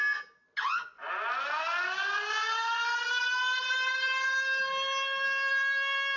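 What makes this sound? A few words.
phone alarm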